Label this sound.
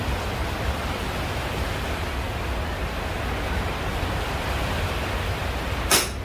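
hammer on anvil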